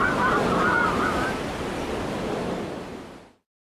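A steady wash of surf-like noise with wavering, honking bird-like calls in the first second and a half. It fades out to silence just before the end.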